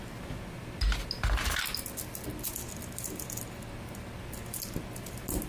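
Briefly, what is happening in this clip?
Vintage stainless steel link watch bracelets being handled: light metallic clinks and small rattles of the links.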